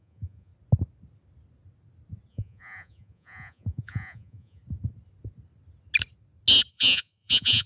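Caged black francolin calling: three short, soft notes about halfway through, then a loud, harsh, grating series of four notes near the end.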